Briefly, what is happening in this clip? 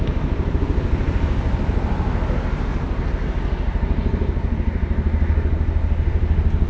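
A motor engine running, a low rumble that swells and eases without stopping.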